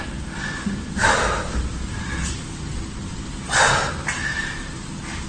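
A man breathing out hard through the mouth with the effort of a workout exercise: three strong exhalations, at the start, about a second in, and about three and a half seconds in, with lighter breaths between.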